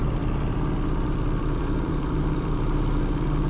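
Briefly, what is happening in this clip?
A boat's engine running steadily at an even pitch, with a hiss of water rushing past the hull.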